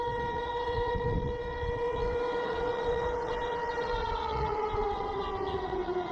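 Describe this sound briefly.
Emergency alert siren holding one steady, buzzy tone.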